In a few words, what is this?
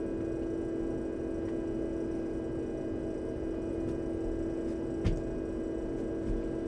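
hum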